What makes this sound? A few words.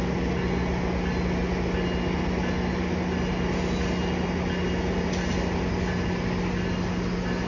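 train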